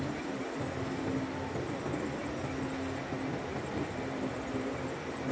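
Steady noise of heavy cargo-handling machinery: crane and diesel engines running, with a droning hum that swells and fades several times.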